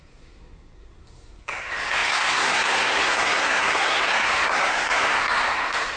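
Audience applauding in a concert hall: the clapping breaks out about one and a half seconds in, holds steady for a few seconds, then dies away near the end.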